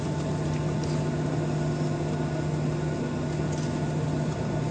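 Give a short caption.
Steady engine hum of a jet airliner taxiing at low thrust, heard inside the cabin over the wing, with several steady tones under an even rush of noise.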